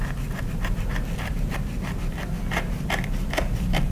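Kitchen knife sawing through a baked lemon-slice bar with a crumbly shortbread base, down onto a wooden cutting board: a run of short scratchy strokes, about three or four a second, louder toward the end.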